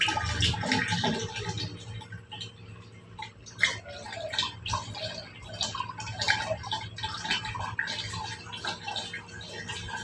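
Thin stream of water from a water ionizer's outlet hose trickling and splashing into a large plastic water jug, in an uneven spatter with a sharper splash about three and a half seconds in.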